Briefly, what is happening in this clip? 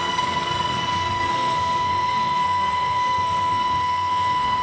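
Turboprop aircraft engines and propellers heard from inside the cabin: a loud, steady drone with a high, steady whine over it.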